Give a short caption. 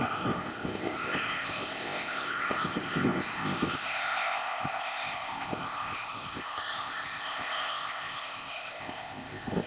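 Diesel engine of a John Deere eight-tyred articulated four-wheel-drive tractor running steadily under load, pulling an air seeder through the paddock, with an uneven low rumble underneath.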